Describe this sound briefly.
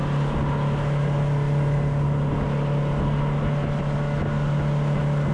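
Motorboat engine running steadily while under way, a loud even hum over the rush of wind and water.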